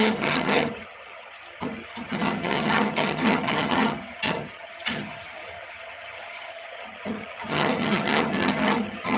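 Flat steel file rasping across the lugs of lead tubular-battery plates clamped in a comb jig, in runs of quick back-and-forth strokes with a short break about half a second in and a pause of about two seconds past the middle. The lugs are being roughened so they sit easily in the comb and the solder grips them firmly.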